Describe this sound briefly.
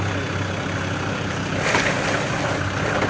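Land Rover Defender 110 Td5's five-cylinder turbodiesel running steadily at low revs as it crawls over rock ledges, growing louder as it comes closer. A few sharp knocks sound along the way.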